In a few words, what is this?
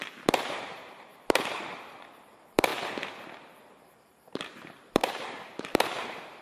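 firework cake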